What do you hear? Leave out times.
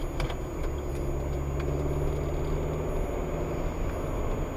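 Car engine and road noise heard inside the cabin while driving, the engine note rising several times as the car accelerates, with scattered light clicks and rattles.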